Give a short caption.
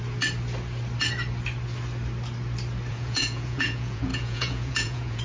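Spoon clinking and scraping on a glass plate while eating, a scatter of irregular sharp clicks, thickest early on and again later, over a steady low hum.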